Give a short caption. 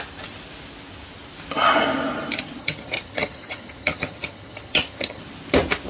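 Small metal clicks and taps from a precision screwdriver working the screws of a laptop optical drive's thin metal casing.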